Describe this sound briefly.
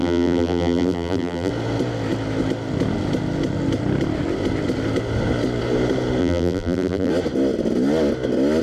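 Dirt bike engine ridden hard along a trail, its pitch climbing and dropping over and over with throttle and gear changes. Short knocks and clatter come through from the rough ground.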